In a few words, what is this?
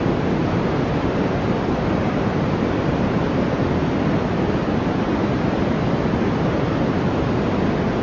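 noise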